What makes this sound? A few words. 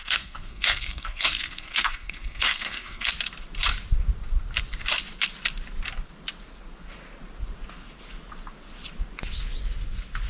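bird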